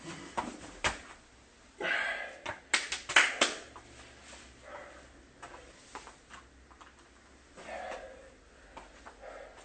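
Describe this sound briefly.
A man's voice in short, scattered bursts with quieter stretches between, in a small room.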